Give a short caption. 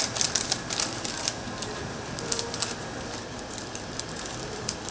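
Paper sandwich wrapper crinkling and rustling in quick irregular crackles as a sandwich is folded up in it by hand, over a steady low hum.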